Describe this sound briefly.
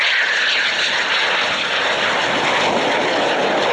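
Eurofighter Typhoon's twin EJ200 turbofan engines on landing approach with gear down.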